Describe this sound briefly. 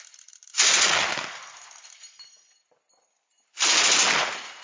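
Metallic clatter of a belt of large-calibre rounds being handled at a heavy gun's feed.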